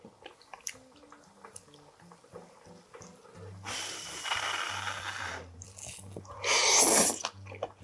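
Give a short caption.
A person eating hot stew up close.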